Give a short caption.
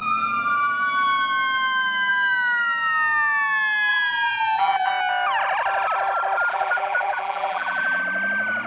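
Fire truck sirens on emergency response, wailing in slow repeated rises and falls, with several sirens overlapping in places.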